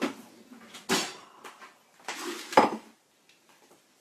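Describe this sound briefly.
Kitchen dishes clattering and knocking as a glass bowl is set down on the counter beside a tray of redcurrants.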